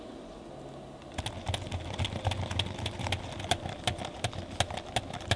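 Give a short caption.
Wire balloon whisk beating a runny mixture in a glass bowl, its wires ticking rapidly against the glass, with a couple of short pauses.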